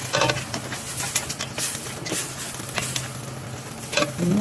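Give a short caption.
Julienned vegetables sizzling in a stainless steel pan as they are stir-fried.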